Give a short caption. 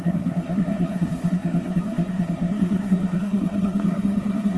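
Whole-body vibration plate running under a cat's weight: a steady buzzing hum from the motor and shaking platform.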